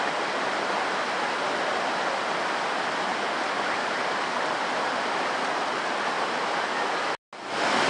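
Floodwater torrent rushing down a steep gully over rocks and washed-out road debris, a loud, steady rush. It cuts out for an instant about seven seconds in, then resumes.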